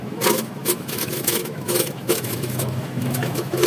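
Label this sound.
power tool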